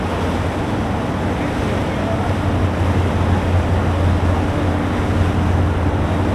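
Sea Ray cabin cruiser's engines running at low speed as it passes, a steady low drone over water wash and wind on the microphone.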